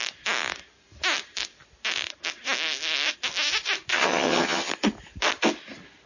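A boy making a string of noise impressions with his mouth: a quick series of short, buzzy, spluttering blown sounds with a wobbling pitch, stopping about five seconds in.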